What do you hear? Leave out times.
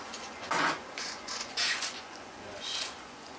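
Plastic bubble wrap being cut and handled: rustling and crinkling with a few short, sharp crackles.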